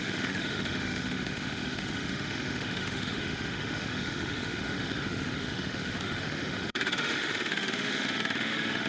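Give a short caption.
Single-cylinder diesel engine of a two-wheel walking tractor (power tiller) running steadily under load, pulling a loaded trailer through sticky mud.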